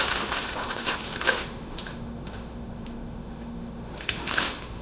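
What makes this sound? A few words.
snack wrapper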